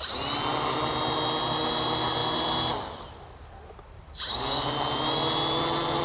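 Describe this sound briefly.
Quadcopter's electric motors and propellers spinning with a steady whir.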